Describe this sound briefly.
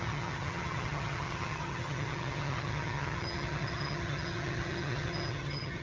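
Quad bike (ATV) engine running steadily while riding an off-road trail.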